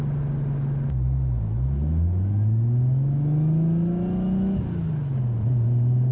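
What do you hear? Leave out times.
Nissan Skyline R32 GT-R's RB26 straight-six heard from inside the cabin while driving.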